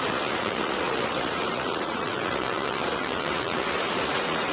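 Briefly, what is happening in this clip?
Mountain river rushing over boulders through rapids: a steady, unbroken noise of white water.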